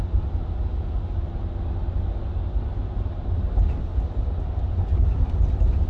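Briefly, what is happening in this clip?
Road and wind noise from a tow vehicle and trailer at freeway speed.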